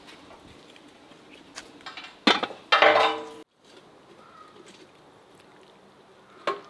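Metal cookware clanking against a cast-iron pot about two seconds in, twice, ringing briefly before cutting off suddenly. A single sharp tap of a serving utensil comes near the end.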